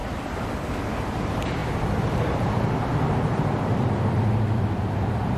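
A steady low machine drone with a rushing hiss over it, growing louder about one and a half seconds in.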